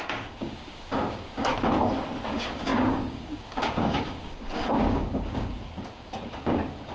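Irregular knocks and clanks on a corrugated metal roof as it is walked and knelt on and a sheet-metal flashing piece is handled. There are about a dozen thumps, several with a short metallic ring.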